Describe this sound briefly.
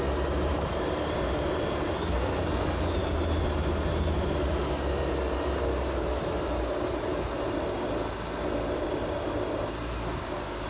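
Jeep Wrangler JL driving off-road.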